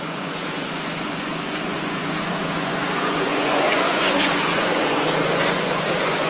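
A steady low motor drone under a rushing hiss, getting somewhat louder about halfway through, with a few short clicks near the middle.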